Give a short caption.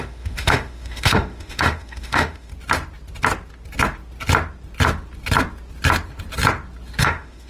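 Kitchen knife slicing a green onion on a wooden cutting board.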